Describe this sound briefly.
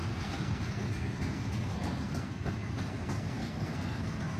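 CN freight train's cars rolling past close by: a steady, loud rumble of steel wheels on the rails.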